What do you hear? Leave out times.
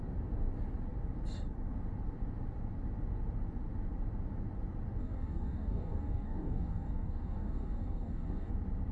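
Steady low rumble of a car being driven along.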